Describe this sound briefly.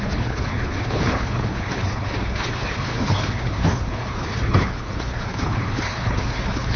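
Steady low machine hum and rumble, with scattered light clicks and a few sharper knocks.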